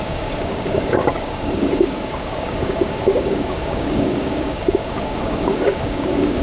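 Underwater sound picked up by a camera just below the water's surface: muffled gurgling and sloshing of water in repeated swells, with a few scattered sharp clicks.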